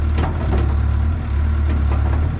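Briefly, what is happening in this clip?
Case 570T backhoe loader's diesel engine running while the backhoe arm is worked, its note shifting now and then, with occasional clunks.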